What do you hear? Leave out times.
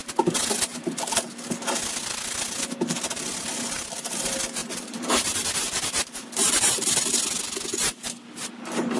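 Hand sanding of a 1941 Lane cedar chest's bare, stripped wood with a hand-held sanding pad: rasping rubbing strokes in irregular runs, broken by short pauses.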